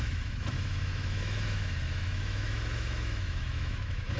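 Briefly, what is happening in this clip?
BMW F850GS Adventure's parallel-twin engine running at low revs on a dirt track.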